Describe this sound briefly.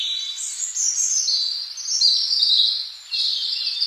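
Wild birds singing.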